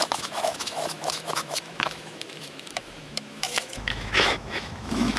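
A metal hand trowel scraping and knocking against a plastic pan and bucket as dry Portland cement and sand are tipped and scooped into the bucket: a string of short scrapes and taps.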